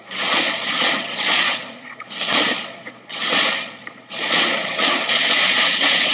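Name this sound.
drum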